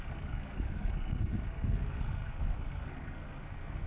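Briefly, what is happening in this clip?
Steady low engine hum of machinery running.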